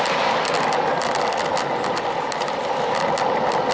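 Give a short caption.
Road bike rolling along coarse asphalt: a steady tyre and road hum with constant small rattling clicks.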